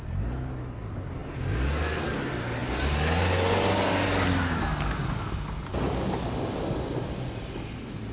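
2024 Toyota Land Cruiser's engine revving up and down as it climbs over dirt mounds, with its tyres churning loose dirt. It is loudest about two to five seconds in, as it passes close, and the sound changes abruptly about six seconds in.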